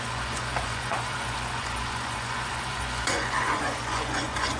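Tomato-and-oil sauce simmering in a frying pan, a steady sizzling hiss with a few faint pops. About three seconds in, a metal spoon knocks the pan once and stirs through the sauce with a scraping sound.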